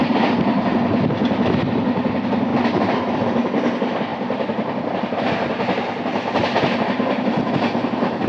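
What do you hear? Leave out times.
LHB passenger coach running at high speed: steady rumble and clatter of steel wheels on the rails, with the repeated knock of a flat wheel, a wheel whose tread has worn a flat spot. Heard from the coach's open door.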